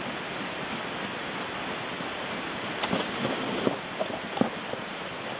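A steady hiss, with several short knocks and crackles between about two and a half and four and a half seconds in as a brown bear moves about at a tarp on the forest floor.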